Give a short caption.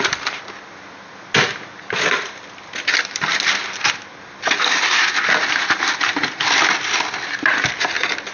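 A cardboard box being opened by hand and its paper packing handled: irregular scraping, rustling and crinkling, broken by occasional sharp knocks and clicks.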